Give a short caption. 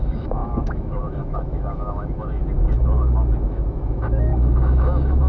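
Car cabin noise picked up by a dashcam while driving.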